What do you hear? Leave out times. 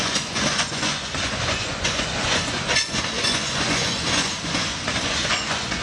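Freight train of covered hopper cars rolling past close by, with a steady rumble and repeated clacks of the wheels over the rail joints.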